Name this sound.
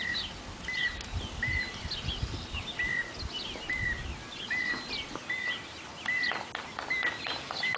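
bird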